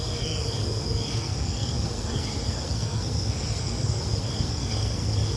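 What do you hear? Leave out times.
Insect chorus of crickets: a steady high trill with separate short chirps repeating in runs, over a faint low hum.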